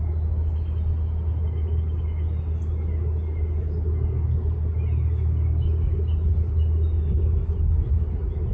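Steady low outdoor rumble with faint, short chirping calls of small birds now and then.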